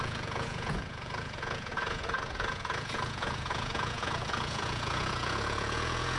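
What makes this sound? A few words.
car engine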